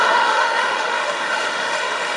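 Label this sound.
audience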